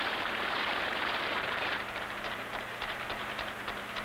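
Water spraying from an irrigation sprinkler nozzle, a rain-like hiss that is strongest for the first two seconds and then thins to scattered ticks of droplets.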